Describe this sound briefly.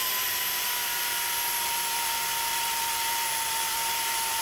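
Handheld electric drill boring holes through a metal muffler flange plate clamped in a vise, in three long runs with stops and a few short bursts between. The motor gives a steady whine that drifts slightly lower as the bit cuts.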